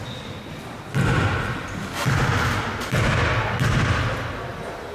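Basketball bouncing on a gym floor about four times at uneven intervals, each thud trailing off in the hall's echo.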